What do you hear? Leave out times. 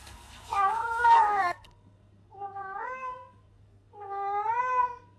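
Cats meowing in drawn-out, word-like calls that rise and fall in pitch.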